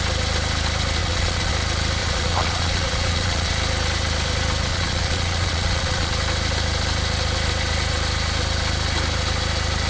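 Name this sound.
car engine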